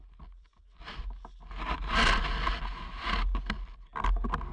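Scraping and crunching on snow, loudest about two to three seconds in, over a steady low rumble of wind buffeting the action camera's microphone, with a few knocks.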